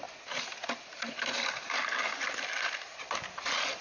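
Scattered clicks, taps and rustles of hands handling wooden boards and a plastic pack of metal wood screws, with small clinks of the screws.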